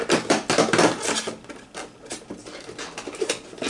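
Rapid rustling and crinkling of cardboard and paper packaging as an advent calendar compartment is opened and a foil sample is taken out. The crackle is densest in the first second and a half, thins out, then picks up again near the end.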